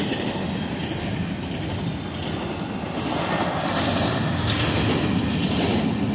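Empty double-stack well cars of a freight train rolling past at speed: a steady rumble of steel wheels on the rails, growing somewhat louder about halfway through.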